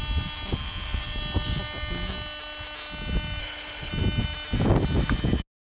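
A steady buzzing hum made of many fixed tones, with irregular low rumbling gusts of wind on the microphone, cutting off suddenly near the end.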